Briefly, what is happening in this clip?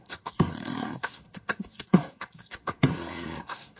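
Recorded human beatbox by a young man in speech therapy for oro-facial hypotonia, a few weeks into practice. It is a steady groove of deep kick-drum sounds that drop in pitch, with sharp snare and hi-hat clicks and hisses between them.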